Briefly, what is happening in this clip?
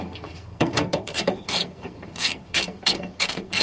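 Hand socket ratchet clicking in irregular runs as it backs out a 10 mm bolt holding the skid plate under a UTV.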